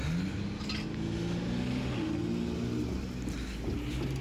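Diesel locomotives of a Norfolk Southern freight train running under power, several steady engine tones layered together, one rising briefly near the start.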